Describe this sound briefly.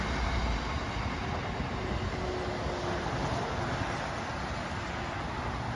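Steady roar of traffic on a dual carriageway, with heavy lorries and a coach passing close below, mixed with the rumble of a long freight train of open box wagons running by on the line beyond.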